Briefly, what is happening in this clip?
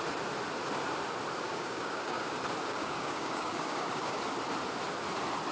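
Steady rushing of a waterfall, even and unbroken.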